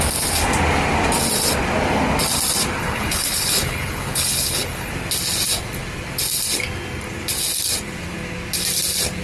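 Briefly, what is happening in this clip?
Stick (arc) welder's arc crackling and sizzling as steel is welded, with a low steady hum underneath.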